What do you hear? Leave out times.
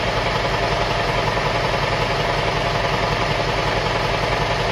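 Mitsubishi Fuso Canter's 4P10 four-cylinder diesel engine idling steadily, heard from inside the cab.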